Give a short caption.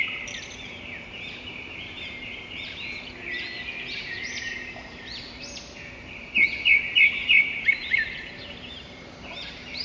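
Birds chirping and singing in bursts, with quick runs of repeated notes, over a faint steady hum.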